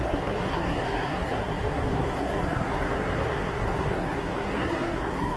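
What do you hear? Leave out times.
Boeing 747-400 freighter's four jet engines running at low power as it taxis: a steady, distant rumble with no change in level.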